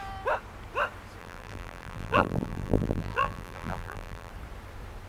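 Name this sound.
animal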